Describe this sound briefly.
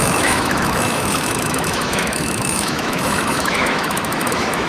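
Steady wash of water and wind, with the light ticking of a Daiwa Luvias 2500 spinning reel being wound in.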